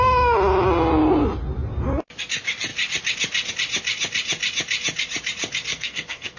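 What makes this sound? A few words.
kitten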